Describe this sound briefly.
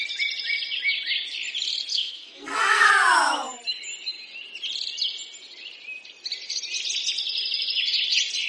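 Many small birds chirping and twittering steadily.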